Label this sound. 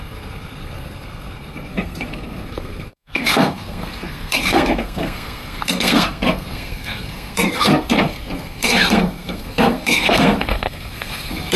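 stirring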